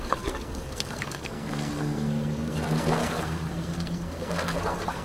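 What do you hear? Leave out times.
Water splashing and sloshing in uneven bursts as a person wades through shallow water and pushes an outrigger canoe along.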